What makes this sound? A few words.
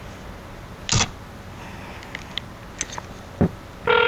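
ringback tone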